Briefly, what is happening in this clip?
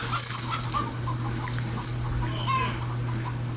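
Chickens squawking and clucking in alarm as a coyote attacks the flock.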